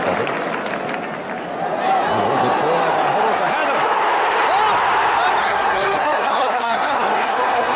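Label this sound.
crowd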